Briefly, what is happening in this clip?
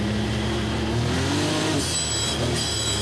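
Turbocharged Rotax three-cylinder engine of a 2019 Can-Am Maverick X3 Turbo R, heard from inside the cab, running and revving up several times, with short sharp blow-off valve releases as the throttle closes after each rev.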